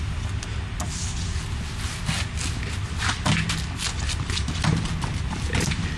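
A few light clicks and knocks over a steady low rumble, the sharpest about three and four and a half seconds in.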